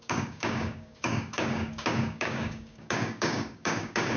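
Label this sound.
hammer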